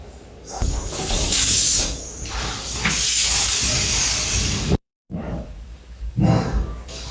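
A person breathing out in long, hissy breaths through pursed lips, then a short rustle of paper being handled after a cut.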